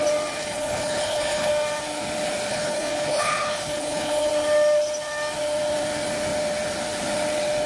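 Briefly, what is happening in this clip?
CNC wood router carving a wooden panel: a steady high whine from the spindle over a haze of cutting noise, with shorter tones coming and going over it.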